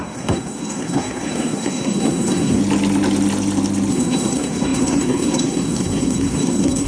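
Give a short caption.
Hotpoint Aquarius+ FDW70 dishwasher's drain pump cutting in abruptly and pumping water out with a loud rush.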